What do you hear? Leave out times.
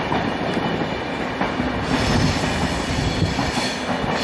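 Steady rumble of a passing train.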